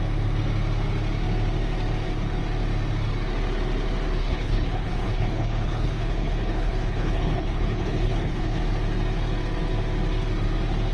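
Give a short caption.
New Holland TT4.65 tractor's diesel engine running steadily under load, pulling a mounted plough through the field, heard from inside the cab as a continuous low drone.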